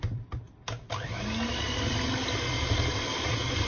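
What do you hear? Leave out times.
Electric hand mixer whisking egg and milk in a plastic bowl.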